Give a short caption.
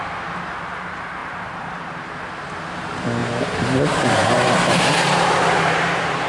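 Road traffic going by.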